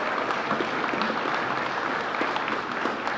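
Audience applause: a steady patter of many hands clapping.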